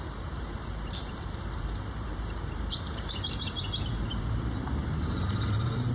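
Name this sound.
traffic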